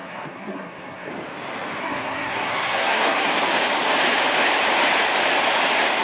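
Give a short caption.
Virgin Trains Class 390 Pendolino electric train passing at speed.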